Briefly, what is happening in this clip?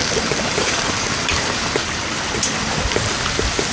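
Water at a rolling boil in a kettle over a small wood-burning firebox stove: a steady bubbling hiss, with a couple of sharp clicks.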